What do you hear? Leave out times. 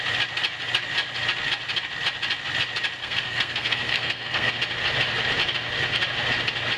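Antique Rockford metal lathe running in reverse with a lathe tool taking a facing cut across a spinning metal disc: a steady hiss from the cut over a low, even hum from the lathe's drive.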